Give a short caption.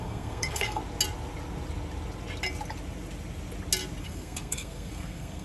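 Glass mugs and a metal ladle clinking lightly and repeatedly as drinks are ladled from big glass jars.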